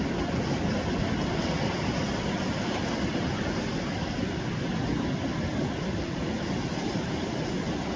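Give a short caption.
Surf washing onto a sandy beach.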